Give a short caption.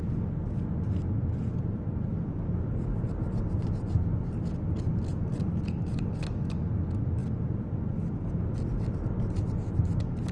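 Plastic pry tool scraping and picking packed dirt and grit out of a car's windshield cowl channel.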